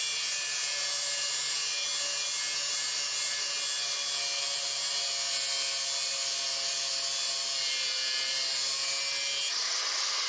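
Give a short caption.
Angle grinder running under load, cutting the corners off a high-carbon steel file held in a vise.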